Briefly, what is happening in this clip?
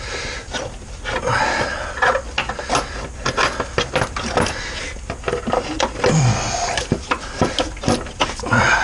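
Scattered clicks, knocks and clinks of a Ford 5.4 3V valve cover being wiggled and pried loose by hand in the engine bay.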